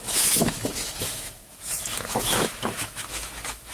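Sheets of patterned designer paper rustling softly as they are handled and turned over, with a short swish about half a second in and another around two and a half seconds.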